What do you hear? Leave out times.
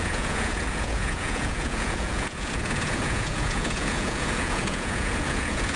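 Steady road noise of a car driving on a winding mountain road, tyre and engine rumble heard from inside the cabin.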